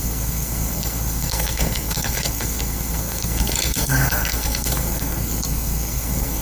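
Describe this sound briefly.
Typing on a computer keyboard: scattered short key clicks in small irregular clusters with pauses between, over a faint steady low hum.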